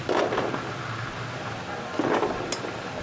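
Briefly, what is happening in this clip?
Metal ladle and spatula clanking and scraping against a cast-iron cauldron and stainless-steel trays as sauced fried chicken is scooped out and spread.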